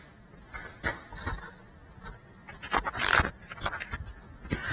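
Handling noise on a small FPV drone's onboard camera as it is picked up by hand. A knock about three seconds in, then a brief rubbing scrape, then a few lighter clicks. Before that only faint scattered sounds, with no propeller or motor noise.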